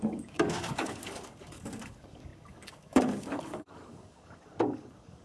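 A few separate knocks and crunching scrapes of broken ice against a small aluminium boat as it is pushed through the floes, the loudest about two and a half seconds in.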